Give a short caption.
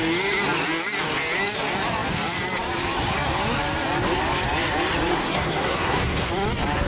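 Two-stroke petrol engines of 1/5-scale off-road RC buggies racing, revving up and down in overlapping rising and falling whines with no let-up.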